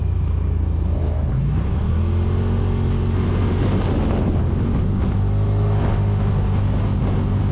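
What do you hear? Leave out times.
Side-by-side UTV engine running hard, heard from on board, its pitch repeatedly rising and falling as the throttle is worked over the dunes.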